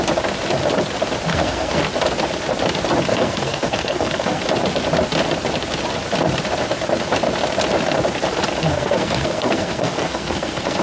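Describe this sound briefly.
Gentle rain pattering on the roof and windows of a parked car, heard from inside the cabin: a steady, dense patter of many small drop hits.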